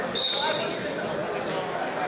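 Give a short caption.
Indistinct chatter of several people talking at once in a large gymnasium.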